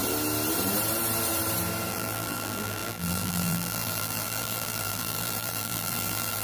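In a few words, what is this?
metal lathe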